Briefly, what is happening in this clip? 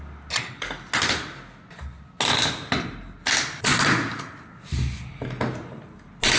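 Hand work of setting large floor tiles with plastic self-levelling clips: clicks, knocks and scraping rubs as clips and caps are fitted and tightened at the tile corners.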